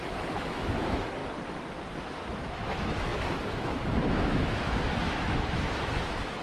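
Sea surf washing below a coastal cliff, mixed with wind buffeting the microphone: a steady rushing noise with uneven low gusts.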